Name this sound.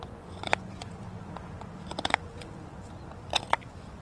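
knife batoning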